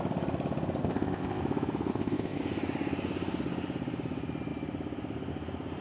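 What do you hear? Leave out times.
A small motorcycle engine running with a fast, steady putter that slowly fades.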